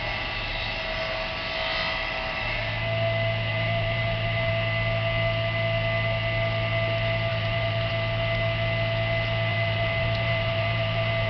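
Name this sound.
hum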